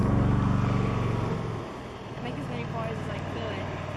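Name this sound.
engine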